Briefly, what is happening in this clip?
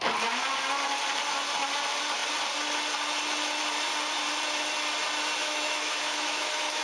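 Countertop blender puréeing roasted tomato, onion, garlic and chile.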